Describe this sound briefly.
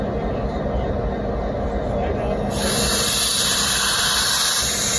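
A diesel-hauled train of boxcars rolling past with a steady low rumble and a locomotive engine hum.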